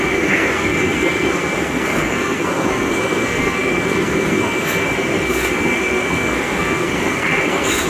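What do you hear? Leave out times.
Steady, loud drone of running foundry machinery, with a constant high-pitched whine over a lower hum and a few faint ticks.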